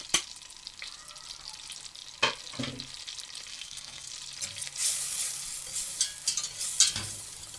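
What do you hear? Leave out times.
Diced onions sizzling gently in melted butter in a stainless steel pot as they are sweated, while a wire whisk stirs them, its wires clicking against the pot.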